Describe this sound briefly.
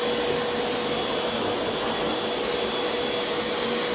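Air blower of a portable bubble-bath mat running steadily with a constant whine, pushing air through the mat so the bath water bubbles.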